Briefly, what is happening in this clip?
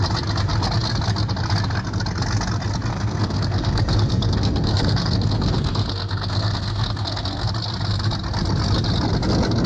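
Motorboat engines running steadily, a constant low hum under a loud rush of wind and water.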